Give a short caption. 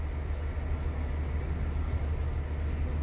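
Alexander Dennis Enviro400 MMC double-decker bus heard from inside the passenger saloon while cruising at speed: a steady low drone of engine and drivetrain mixed with tyre and road noise.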